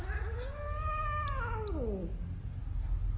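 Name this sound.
cat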